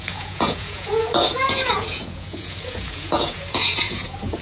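Chicken noodles being stir-fried in a wok: a soft sizzle under the sharp scrapes and clanks of a metal ladle against the pan, about five of them, as the noodles are tossed.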